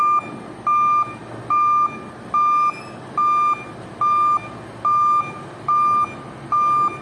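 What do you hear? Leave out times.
Shantui SD22E crawler bulldozer backing down steel trailer ramps.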